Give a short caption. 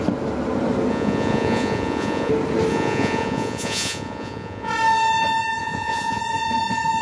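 Train running noise from the open door of a moving passenger coach: wheels rumbling and clattering over rail joints and points.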